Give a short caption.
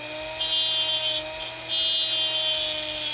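Handheld rotary tool spinning a thin abrasive cut-off wheel into the hardened steel of an old broken screwdriver tip. The motor whines steadily, wavering in pitch as the wheel loads up. Over it comes a high grinding hiss in repeated bouts, broken by short pauses as the wheel is lifted off.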